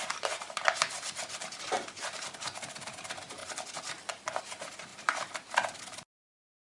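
A cloth rubbing and wiping over the plastic underside of a Shark cordless vacuum's floor head, in irregular scuffs with small knocks as the head is handled. The sound cuts off abruptly about a second before the end.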